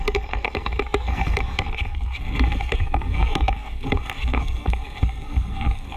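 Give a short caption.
Underwater noise from a camera on a speargun.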